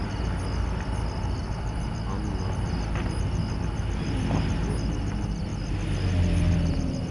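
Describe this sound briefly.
Insects chirping in fast, evenly repeated high-pitched pulses that carry on steadily, over a low rumble and a few faint knocks.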